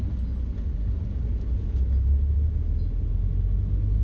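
Steady low rumble of a van driving on a paved highway, heard from inside the cabin: engine and road noise.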